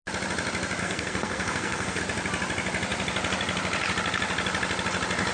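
A small engine idling steadily, with an even, rapid chug. A brief falling squeak comes near the end.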